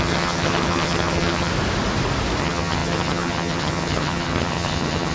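Loud, steady rush of a river running fast over rocks below a waterfall, the stream swollen with high water.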